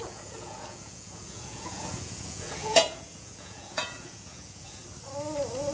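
Metal ladle stirring thick coconut milk into a jaggery mixture in an aluminium pot, clinking sharply against the pot twice, over a steady hiss. A brief voice near the end.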